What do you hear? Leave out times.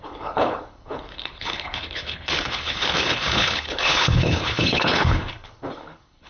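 Plastic bags of small metal fixings being handled and opened, the plastic crinkling in irregular bursts, with bolts and brackets clinking against each other and onto the bench as they are tipped out.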